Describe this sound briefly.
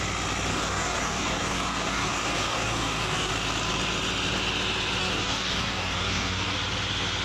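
Ford 6610 tractor's four-cylinder diesel engine working steadily while pulling a Pöttinger Novacat disc mower through grass.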